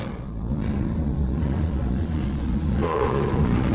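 A man's hard breathing under exertion over a low noisy rumble, then a louder, partly voiced strained exhale about three seconds in.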